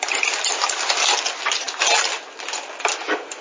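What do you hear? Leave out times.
Thin plastic bags holding plastic model kit sprues crinkling as they are handled. The rustling comes in irregular bursts.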